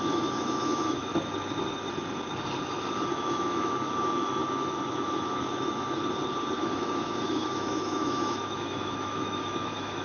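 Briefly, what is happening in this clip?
Tormek sharpening machine running steadily, its motor and wheel giving a constant hum with a thin high whine, while a knife held in the jig is ground along the wheel. A high grinding hiss from the blade on the wheel drops out briefly a few times as the blade is moved.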